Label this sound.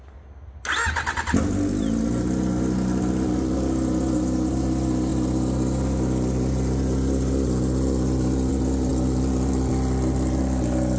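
engine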